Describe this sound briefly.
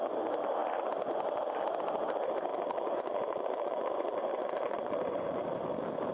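Skateboard wheels rolling steadily over pavement: a continuous rumble that changes little in level.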